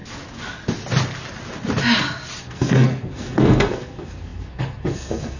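Cardboard shipping boxes being set down and stacked on top of one another: a series of knocks, about half a dozen, the loudest about three and a half seconds in.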